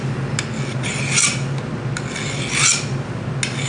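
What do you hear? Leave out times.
Dull steel skinning knife stroked edge-first across the coarse 220-grit side of a DMT Diafold diamond sharpener, grinding a new edge.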